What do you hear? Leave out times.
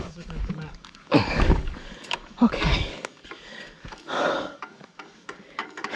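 A person breathing hard in several loud, separate breaths, with low rumbling bumps on the microphone.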